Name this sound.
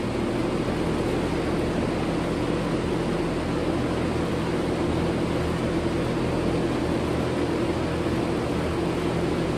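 spray gun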